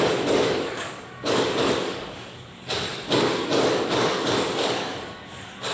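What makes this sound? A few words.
knocking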